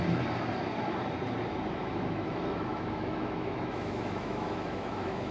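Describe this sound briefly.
Scania K280UB bus's five-cylinder 9.3-litre Scania DC9 diesel engine heard from inside the passenger cabin while the bus is moving.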